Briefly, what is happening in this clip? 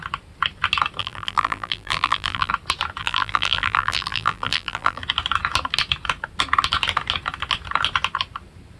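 Fast, continuous typing on a Candybar Premium R2 mechanical keyboard with lubed and filmed Banana Splits linear switches, lubed stabilizers and shelf-liner dampening, set straight on a bare wooden desk with no deskmat.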